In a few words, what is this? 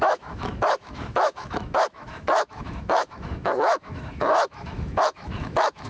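dog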